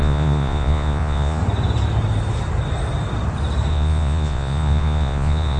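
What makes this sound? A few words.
insect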